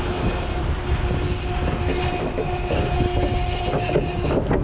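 Steady rumbling of a running vehicle, with a steady hum over it and scattered clicks and knocks; the hum stops about four and a half seconds in.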